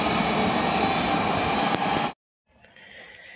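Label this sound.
train, crossing bell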